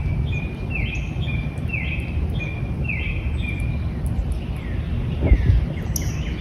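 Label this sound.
bird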